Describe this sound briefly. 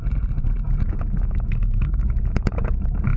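Vehicle engine running steadily on a downhill road.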